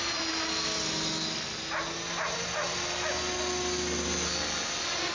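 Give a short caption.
Align T-Rex 500 electric RC helicopter flying overhead: the steady whine of its motor and rotors, the pitch shifting as it manoeuvres.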